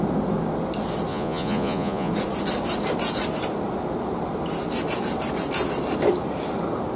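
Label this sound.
scraping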